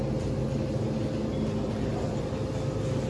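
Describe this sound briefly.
Steady low hum of open refrigerated display cases, their fans and compressors running, with a few held tones.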